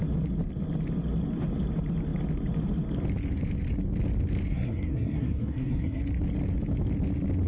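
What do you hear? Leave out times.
Steady low rumble of wind buffeting an action camera's microphone, mixed with tyre and road noise from an e-bike riding along.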